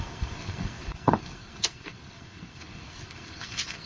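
Soft knocks and clicks of small pine blocks being handled and set down on a wooden frame, with one sharper knock about a second in.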